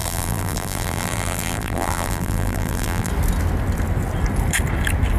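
A sharp click near the end as a chili-sauce-coated octopus is bitten into, over a low steady rumble.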